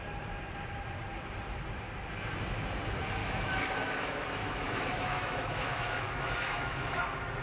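Boeing 777-300's twin turbofan engines at take-off thrust during the take-off roll: a steady jet rumble with a whine over it, growing louder about two seconds in.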